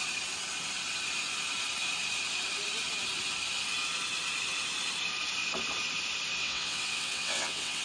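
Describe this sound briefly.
Large vertical band saw running without cutting: a steady hiss with a faint high whine. A few short knocks of wood being handled on the saw table.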